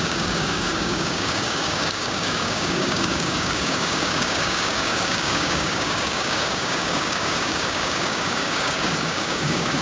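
Heavy downpour: rain falling steadily in an even hiss.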